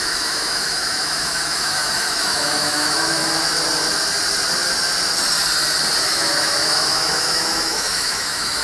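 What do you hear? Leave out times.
MJX X400-V2 quadcopter's motors and propellers whirring steadily in flight: a high, hissing whine with a fainter hum underneath whose pitch wavers as the throttle changes.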